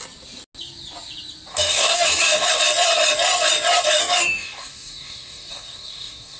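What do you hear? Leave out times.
Pancake batter stirred briskly in a ceramic bowl.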